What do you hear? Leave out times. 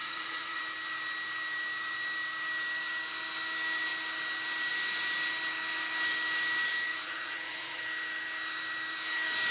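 Handheld hair dryer running on high: a steady whine with a strong high tone over rushing air, the rush swelling and easing a little as the dryer is waved back and forth.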